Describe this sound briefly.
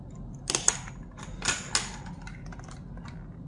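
Precision screwdriver unscrewing small screws from the plastic housing of a handheld vacuum cleaner: faint, irregular clicks and ticks of the bit and plastic handling.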